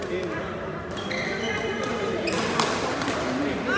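Badminton players' court shoes squeaking on the sports hall floor, several short high squeaks from about a second in, with a sharp racket hit on the shuttlecock midway. Voices in the background.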